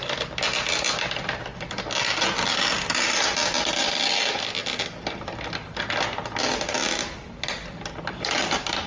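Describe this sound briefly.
Packaging being unwrapped by hand: a printed sleeve being torn and peeled off a clear plastic clamshell salad container, with dense crinkling and crackling.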